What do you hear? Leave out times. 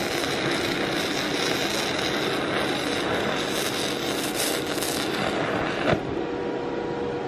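Carbon arc welding with the graphite rod taken from inside a large battery, held in a stick-welding electrode holder on sheet metal. After a few sharp clicks.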